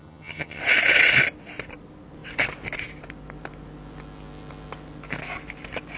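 Rustling and crackling noises with a loud burst of noise about half a second in and scattered sharp clicks, over a low steady hum.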